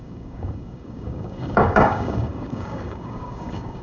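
A metal spoon clinks sharply a couple of times against a glass and bowl about two seconds in, followed by faint scraping as sugar is spooned into a plastic bowl of flour.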